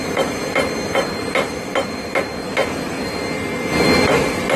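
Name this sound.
hammer on anvil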